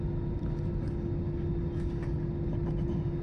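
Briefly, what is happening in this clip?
Steady rumble inside an airliner cabin just after arrival, with a constant hum from the engines and cabin air system and no change in level.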